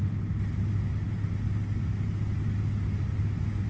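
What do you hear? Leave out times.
Cabin drone of a Fokker 50's twin turboprop engines and propellers in flight on approach, heard from inside the passenger cabin: a steady deep hum with one strong low tone over rushing airflow.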